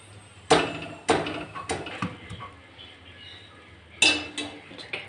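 Stainless-steel kitchenware clinking and knocking: a wire-mesh strainer of fried amla striking the steel kadai and plate. There are a handful of separate strikes in two groups, some ringing briefly.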